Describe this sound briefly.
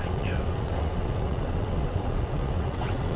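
Steady cockpit noise of an Airbus A320 in flight: a dense, even rumble of airflow and engines with no change in level, with brief voices heard a few times over it.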